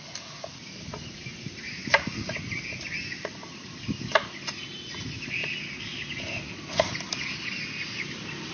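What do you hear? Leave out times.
A cleaver-style kitchen knife cutting through carrot and cucumber onto a wooden cutting board.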